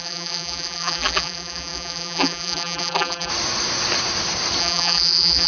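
Crickets trilling steadily, the trill growing louder from about five seconds in, over a few short soft clicks in the first half.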